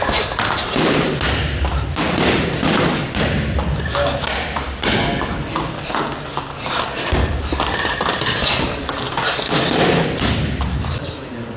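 Boxing gloves striking a hanging heavy punching bag: a string of irregular sharp thuds, about eight loud ones among softer hits, stopping shortly before the end.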